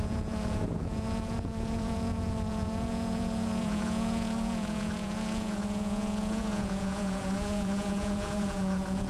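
Multirotor camera drone's electric motors and propellers humming steadily as it hovers, heard from its own onboard camera; the pitch wavers slightly and drops a little about six and a half seconds in.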